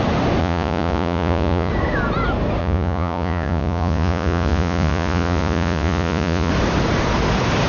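Ocean surf breaking and washing up on a sandy beach, a steady rushing wash, with wind rumbling on the microphone.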